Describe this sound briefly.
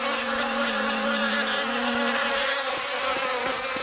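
Steady buzzing drone of a flying fly, one constant hum throughout.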